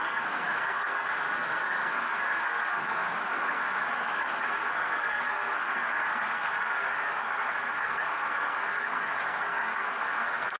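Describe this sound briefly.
Steady running sound of model trains on a layout: a diesel-engine hum mixed with wheel noise on the track.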